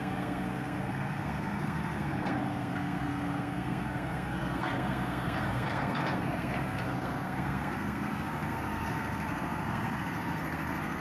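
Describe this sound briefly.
Hitachi EX200 long-reach excavator's diesel engine running steadily, its note shifting up and down several times as the boom and bucket work. Brief sharp knocks come now and then.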